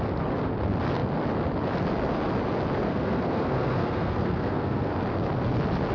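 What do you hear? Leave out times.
Steady rush of wind on the microphone of a vehicle moving at road speed, a dense, even roar with no distinct engine note standing out.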